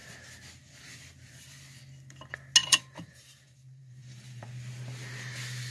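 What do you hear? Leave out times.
Metal tools clinking as a socket and ratchet are fitted onto brake caliper bracket bolts.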